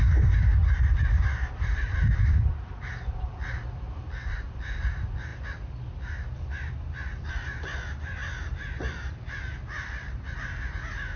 Soundscapes > Nature
Crows screaming at released Great-horn owl 12/06/2024
Crows screaming and attacking released great horn owl
farm, crows